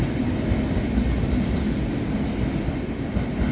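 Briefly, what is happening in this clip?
An Intercity train of passenger coaches rolling out of the station past the listener.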